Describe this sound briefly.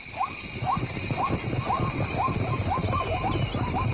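Night bush soundscape.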